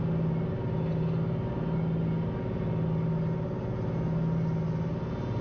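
Tractor engine running steadily while pulling an eight-bottom plow through the field, heard from out by the plow with the rush of the working ground. The tractor is under only a moderate load with this plow.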